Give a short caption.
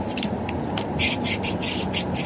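Small spinning reel being cranked to retrieve a frog lure: a steady rubbing whir.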